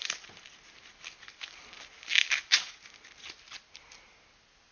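Paper and cardboard packaging crinkling and tearing as a vacuum tube is unwrapped from its box: a run of short rustles and crackles, loudest about two seconds in, stopping about three and a half seconds in.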